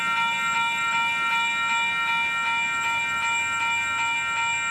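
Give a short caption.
Railroad grade-crossing warning bell ringing steadily while the departing passenger train rumbles faintly underneath.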